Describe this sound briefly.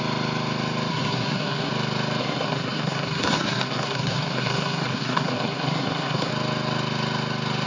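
Small gas engine of a Powerhorse 22-ton hydraulic log splitter running steadily at a constant speed.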